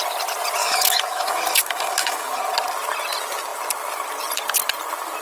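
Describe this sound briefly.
Hands handling a thermocol (polystyrene foam) model plane: scattered squeaks and rustles of the foam.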